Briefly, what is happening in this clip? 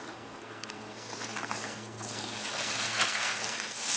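Alpine skis carving through gates on packed snow.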